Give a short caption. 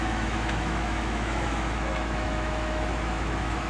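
A steady engine running.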